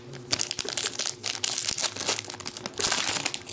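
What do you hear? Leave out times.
Plastic shrink-wrap and a Panini Obsidian foil card pack being handled and torn open.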